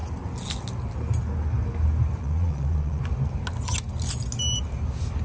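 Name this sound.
keys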